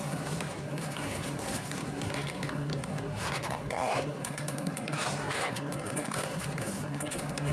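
Handling noise from a zippered hard-shell e-cigarette carrying case: small clicks, taps and scrapes as parts are set in and the case is closed, with one louder rustling scrape about halfway through. A faint steady hum runs underneath.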